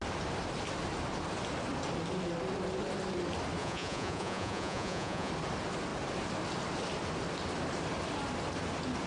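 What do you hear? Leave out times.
Gentle rain falling steadily on the leaves of a flowering shrub: a dense, even patter with scattered sharper drop ticks.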